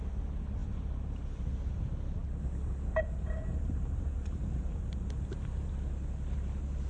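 Steady low rumble of a fishing boat's engine, with wind buffeting the microphone.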